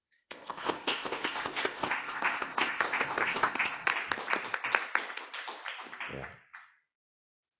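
Audience applauding, starting about half a second in and dying away about a second before the end.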